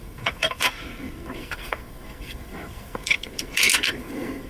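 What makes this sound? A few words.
electronic module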